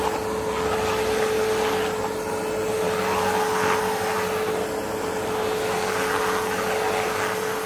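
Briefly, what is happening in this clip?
Sebo Automatic upright vacuum cleaner running with a steady motor whine while it is worked over a coarse doormat, sucking up dirt and fluff.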